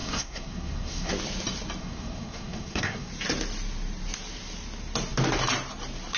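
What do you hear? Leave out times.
Metal spoon and bowls knocking and clinking on a table during food preparation: about seven separate sharp knocks spread through.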